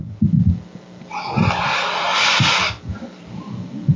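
Handling noise as the webcam or laptop is moved: several soft low thumps, with a rustling noise lasting about a second and a half in the middle.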